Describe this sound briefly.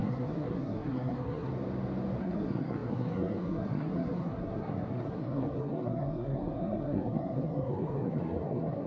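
Road noise of a moving car: a steady rumble of tyres and engine.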